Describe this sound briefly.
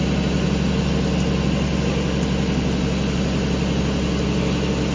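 Excavator's diesel engine running steadily, heard from the machine's cab.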